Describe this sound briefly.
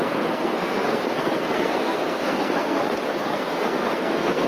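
Steady rushing background noise that does not change, with no distinct crunches or clicks standing out.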